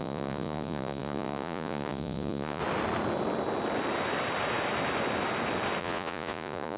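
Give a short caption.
E-flite Blade 400 electric RC helicopter in flight, heard from a camera on board: loud, steady rush of rotor wash with a thin high whine from the electric motor and gears that shifts slightly in pitch now and then.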